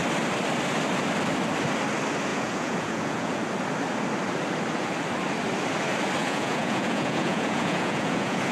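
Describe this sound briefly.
Sea surf.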